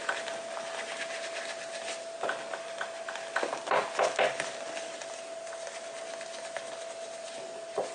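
Soft rubbing of a cotton pad scrubbing tarnish off a metal bag ring with cleanser. About four seconds in come three sharp clicks, with one more near the end, over a faint steady tone.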